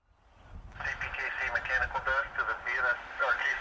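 Railroad radio chatter from a scanner: a crew member's voice, thin and narrow-sounding, fading in about half a second in, over a steady low rumble.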